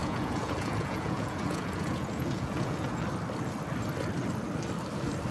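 Steady wind rushing over the microphone of a handlebar-mounted camera on a road bike at riding speed, mixed with the rolling noise of the tyres on asphalt.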